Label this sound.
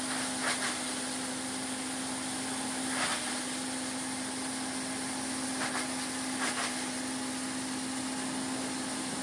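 grain mill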